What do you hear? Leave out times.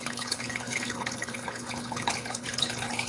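Small electric sluice running: water trickling and dripping down the riffled chute into its tub, faint and steady, with a steady low hum underneath.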